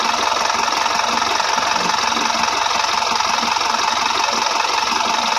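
Truck engine idling: a steady, rattly running sound.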